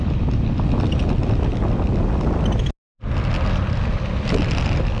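Wind rushing over the microphone with tyre and road noise from a bicycle rolling along the road. The sound cuts out completely for a split second a little past halfway, then resumes unchanged.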